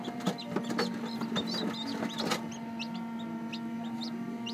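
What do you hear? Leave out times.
Chicks peeping in short, high chirps over the steady hum of an incubator. A flurry of sharp clicks and knocks.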